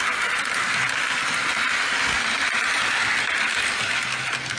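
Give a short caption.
Model freight train rolling on sectional track, its wheels clicking over the rail joints over a steady rolling rumble.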